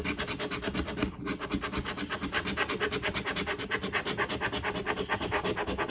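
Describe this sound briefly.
A round metal coin-style tool scraping the coating off a scratch-off lottery ticket in rapid, even back-and-forth strokes.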